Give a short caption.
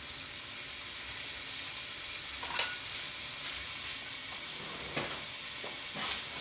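Ground beef sizzling in a hot frying pan.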